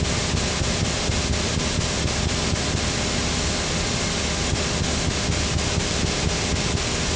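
Background noise of a recording with no programme sound: a steady low hum and hiss with a thin high whine. Over it come soft low ticks, about four a second, that pause for about two seconds midway.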